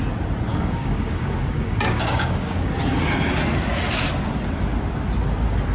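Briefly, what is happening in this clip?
Steel wood stove's hinged top plate and lid being handled.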